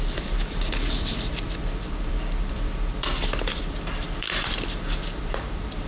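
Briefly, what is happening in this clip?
A small paper-and-card packet of Papier d'Arménie incense paper being handled and turned in the fingers.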